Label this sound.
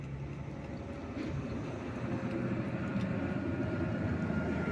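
vehicle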